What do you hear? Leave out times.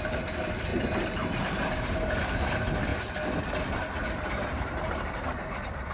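Blackpool Balloon double-deck tram 707 passing close by.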